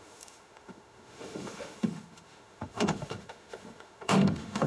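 Someone climbing into a 1951 Lanchester LD10: rustling and a few knocks, then the car door shutting with a heavy thump near the end, followed by a second, smaller knock.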